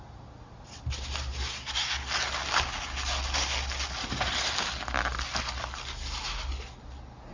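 Paper towel rustling and crinkling in the hand, a dense run of small crackles lasting about six seconds, then a short final rustle near the end.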